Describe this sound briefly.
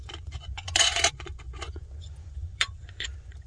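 Clinks and knocks of a small glass jar with a metal lid being handled.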